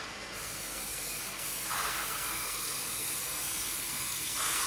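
Compressed-air spray gun hissing steadily as paint is sprayed, starting about half a second in and cutting off at the end, swelling louder around two seconds in and again near the end.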